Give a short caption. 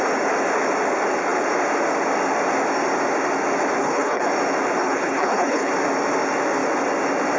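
Loud, steady engine-room noise of a running marine diesel engine and its ABB turbocharger: a dense, unchanging mechanical din with a thin steady high whine on top.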